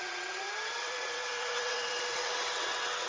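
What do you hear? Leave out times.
Bobcat T66 tracked skid-steer loader running with a steady whine.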